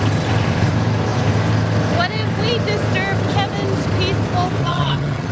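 Gator utility vehicle's engine running steadily with a low hum as it drives along a dirt trail. Short pitched chirps or voice sounds come over it from about one and a half seconds in until near the end.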